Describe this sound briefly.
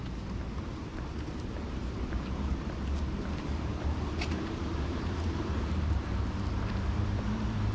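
Steady low outdoor rumble of background noise.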